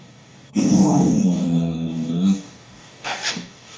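Scottish terrier giving a long growl about a second in, then a shorter one: a warning growl at a deer in the yard.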